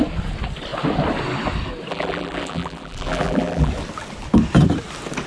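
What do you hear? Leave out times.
Paddles working the water of a small paddled boat on a river, with a steady wash of water and several sharp knocks.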